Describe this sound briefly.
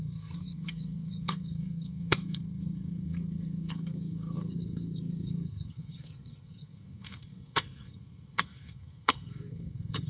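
Birds chirping in short repeated calls over a low steady hum, broken by a few sharp clicks or knocks.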